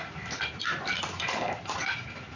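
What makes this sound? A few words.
marble run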